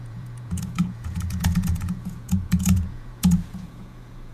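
Typing on a computer keyboard in short runs of quick keystrokes as a password is retyped, ending with one louder click about three and a half seconds in.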